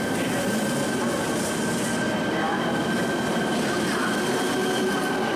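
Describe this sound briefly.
ČD class 471 CityElefant double-deck electric multiple unit departing and rolling past, a steady high electric whine over the rumble of its wheels on the rails, growing slightly louder as it gathers speed.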